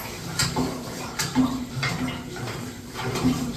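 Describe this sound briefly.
Adjustable pliers working an old radiator valve loose on its pipe stub: irregular small metallic clicks and scrapes of the steel jaws on the metal fitting.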